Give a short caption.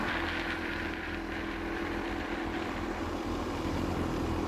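ATV engine running while riding.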